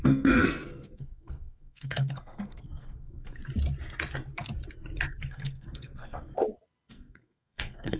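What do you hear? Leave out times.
Typing and clicking on a computer keyboard in quick, irregular runs of keystrokes.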